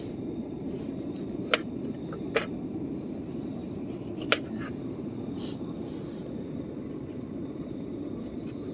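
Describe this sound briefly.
A steady low rushing noise with faint high steady tones above it, broken by about five sharp clicks and taps of cooking utensils on cookware.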